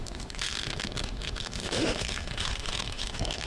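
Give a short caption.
Wrapper of a small ration chocolate bar being crinkled and torn open by hand: irregular crackling and crinkling.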